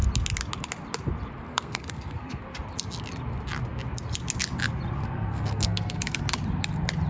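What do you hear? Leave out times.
Rubbery Plasti Dip coating being picked and peeled off around a truck's chrome emblem with a thin pick.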